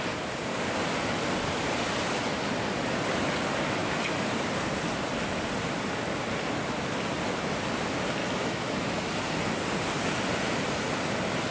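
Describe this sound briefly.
Breaking ocean surf: a steady, loud rush of waves crashing and washing in.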